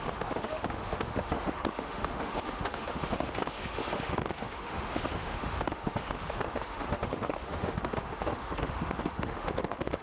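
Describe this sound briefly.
Heavy wind buffeting and crackle on the microphone from a fast-moving car, over road noise, with a freight train's diesel locomotives and rolling cars running alongside.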